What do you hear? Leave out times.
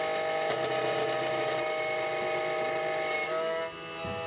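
SEC-E9 automatic key cutting machine milling an HON66 key blank: a steady motor whine with lower humming tones that shift in pitch as the machine moves.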